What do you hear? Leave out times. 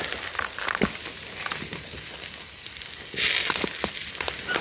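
Charcoal fire under a whole rabbit roasting on a wire grill, with fat sizzling on the coals.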